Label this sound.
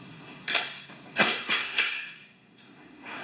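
chain hoist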